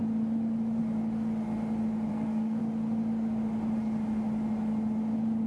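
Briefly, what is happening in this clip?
Inboard ski boat engine running under way at a steady cruising pitch, heard from the helm.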